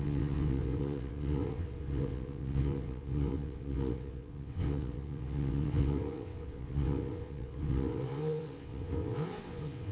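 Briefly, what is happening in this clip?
Yamaha XJ6-F's 600 cc inline-four engine running through a Mivv Double titanium twin-muffler exhaust.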